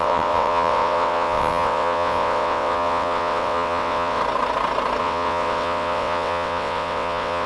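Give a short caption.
Scania R440's 13-litre inline-six diesel engine idling steadily, gradually getting quieter.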